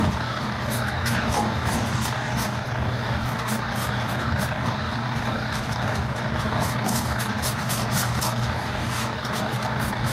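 Steady low background hum with scattered small clicks and taps from paintbrushes and handled paper mache props, a few of them in quick pairs around seven seconds in.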